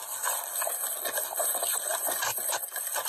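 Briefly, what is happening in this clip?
A close-range physical struggle picked up on a police body camera: clothing and bodies rubbing against the camera, with scattered knocks and rattles.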